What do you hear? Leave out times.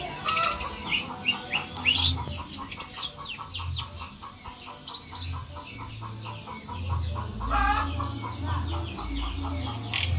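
Long-tailed shrike (cendet) singing in full voice: a fast, varied run of high chirps and harsh chattering notes.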